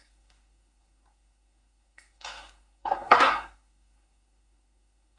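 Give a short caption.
Metal hand tool scraping and knocking against a glazed ceramic bonsai pot and its soil to work the root ball free: a few faint clicks.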